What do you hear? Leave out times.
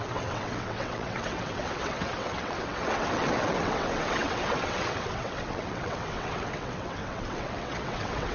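Hot oil sizzling steadily as chopped onions fry in a pot.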